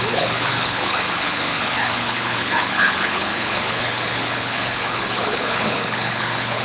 Hühnermarkt, Frankfurt am Main, Deutschland - 14th of August 2018 Teil 5
Fifth and last part of the recording on the 14th of August 2018 in the new 'old town' that is supposed to be opened in late September. Already a lot of guides are leading through this new area, explaining buildings and constructions. The bells of the catholic church are calling for the evening mass. The fountain of the Hühnermarkt is audible. Several voices from visitors. Some motifs are repeated: the little chapel, that is already mentioned in the first part, the character of the 'old town', the barber shop is again audible....